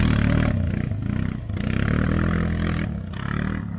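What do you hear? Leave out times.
ATV engine running under throttle.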